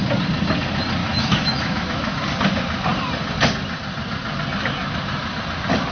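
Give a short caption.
Henschel Monta narrow-gauge steam locomotive moving slowly, with scattered knocks and clanks from its running gear and wheels on the track.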